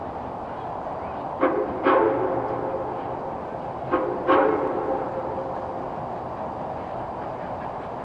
Sound effects > Other mechanisms, engines, machines
A historic steam train chugs by slowly pulling some holiday tourists. A couple of short toots of the whistle as it heads off into the distance.
train, railroad, steam-train, locomotive, steam, historic